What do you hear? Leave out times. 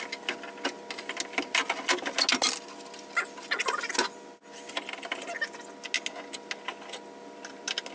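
Hand-disassembly noises from a rear-projection TV cabinet.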